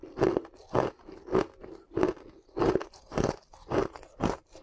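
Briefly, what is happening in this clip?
Frozen rose-shaped green ice being bitten and chewed close to the mouth.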